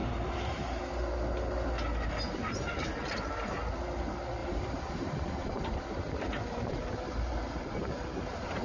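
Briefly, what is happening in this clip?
Heavy diesel engines of an excavator and dump truck running steadily with a low rumble.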